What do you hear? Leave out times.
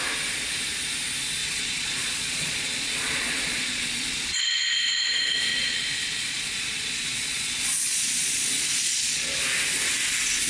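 Steady machine hiss and low hum with faint high-pitched tones, as of machinery running in a factory hall.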